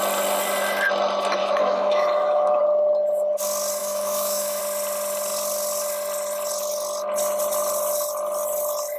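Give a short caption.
Wood lathe running steadily.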